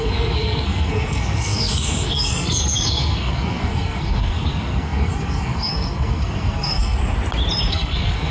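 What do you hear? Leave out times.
Outdoor ambience: a steady low wind rumble on the microphone.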